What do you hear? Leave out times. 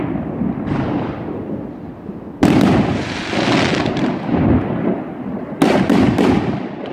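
Aerial firework shells bursting overhead one after another.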